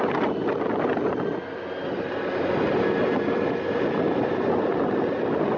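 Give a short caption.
Wind rushing over the microphone on a moving small motorbike, with the engine's running noise underneath.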